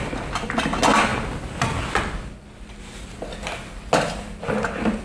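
Plastic housings of washing-machine PCB control modules knocking and clattering as they are picked up and handled, a series of separate knocks and rattles.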